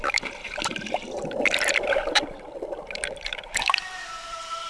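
Water splashing and gurgling around a camera that dips under the surface and back up in a wading-depth stream, with sharp splashes throughout. About four seconds in the splashing stops abruptly, leaving a quieter hiss with a faint steady tone.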